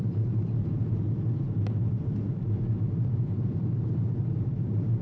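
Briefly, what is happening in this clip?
Airbus A330-200 cabin noise during the climb after takeoff: jet engines and rushing air heard from inside the cabin as a loud, steady low rumble.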